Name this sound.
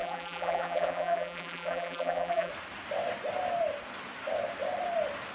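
spotted dove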